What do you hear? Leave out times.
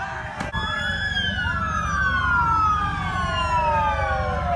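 Police sirens wailing, several overlapping, each pitch sliding slowly down and climbing back up, over the steady low running of a car engine.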